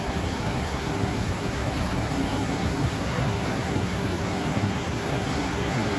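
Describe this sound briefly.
Ocean surf breaking and washing up the sand in a steady rush.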